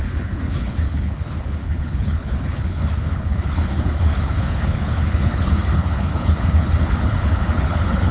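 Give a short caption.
Freight cars of a long mixed freight train rolling past at speed.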